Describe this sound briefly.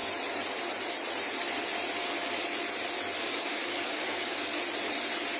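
High-speed bobbin braiding machines running together, making a loud, steady mechanical hiss and clatter with a constant hum underneath.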